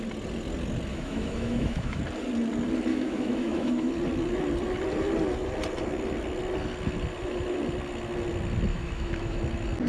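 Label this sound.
bicycle tyres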